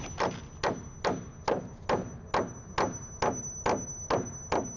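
A hammer nailing into the wooden boards of a building wall: a steady run of about a dozen blows, roughly two a second, each with a short ring.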